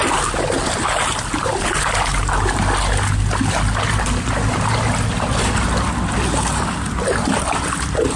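Pool water sloshing and splashing as arms sweep open and closed through it, a steady wash of splashes with occasional sharper ones.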